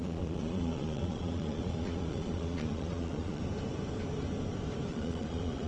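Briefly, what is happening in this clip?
Steady cabin noise inside a Boeing 737-800: a low rumble and engine hum with several steady tones and a faint high whine, unchanging throughout, with a few faint ticks.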